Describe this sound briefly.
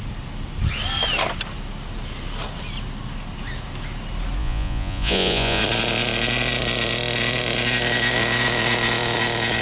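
Traxxas Jato 3.3's small two-stroke nitro engine idling steadily while its carburetor is adjusted with a screwdriver.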